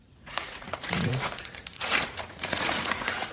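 Plastic bird-food packet crinkling as it is handled in the hands, starting about half a second in and going on as a dense irregular crackle.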